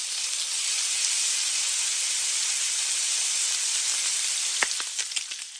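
Steady sizzling hiss of a freshly roasted Peking duck just lifted out of the oven, its fat still hot on the skin. Sharp crackles break in near the end.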